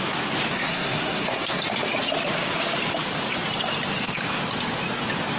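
Coconut water trickling and dripping faintly from a freshly opened green coconut through a plastic strainer into a glass, with a few small clicks.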